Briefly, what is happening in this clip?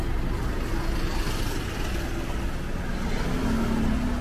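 City street traffic: a steady low engine hum with a continuous drone.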